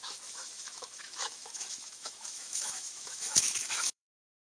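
Dogs moving about in the brush by a spring: irregular rustling and scuffing that cuts off suddenly about four seconds in.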